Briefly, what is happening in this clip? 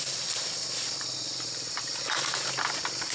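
Steady high insect drone.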